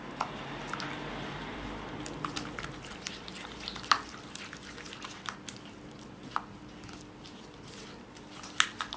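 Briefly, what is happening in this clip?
Silicone spatula stirring and squelching through a sticky butter, sugar and egg batter in a ceramic bowl.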